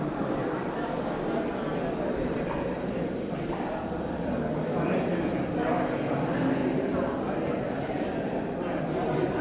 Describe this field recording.
augment_me installation opening BRAD MILLER